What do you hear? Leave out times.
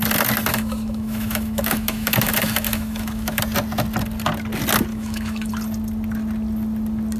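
A cat eating wet food from a plastic tub.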